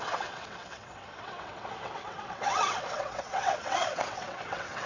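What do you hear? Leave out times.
Tamiya Midnight Pumpkin electric RC monster truck driving over dirt and leaf litter: its motor and gears whir in spells as it moves, with tyres crunching and several sharp knocks from bumps.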